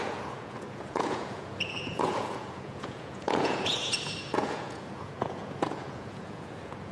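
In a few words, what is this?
tennis ball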